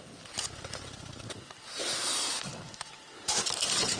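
Rustling and scraping in dry grass and soil as a trapped badger digs and moves at its burrow mouth, then from about three and a half seconds in, crunching footsteps through dry grass and leaves with loud crackles.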